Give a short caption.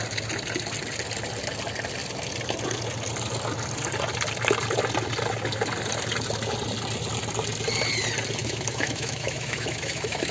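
Water running steadily over the rim of a stone plunge pool into the basin below, a continuous trickling pour.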